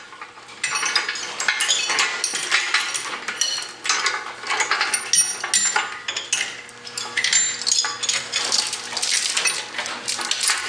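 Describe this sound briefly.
Steel lifting chain clinking and rattling in many irregular bursts as it is turned and evened out on the hook.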